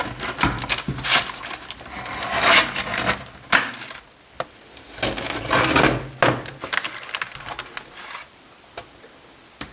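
Large kitchen knife cracking and crunching through a candy-loaded chocolate pizza on a baking tray. The topping of M&M's, Oreos and hardened caramel is too hard for a pizza roller. Irregular crunching strokes and sharp cracks, the loudest crack near the middle, quieter toward the end.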